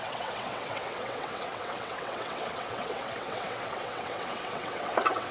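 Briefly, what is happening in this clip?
River water flowing steadily over rocks, an even rushing noise.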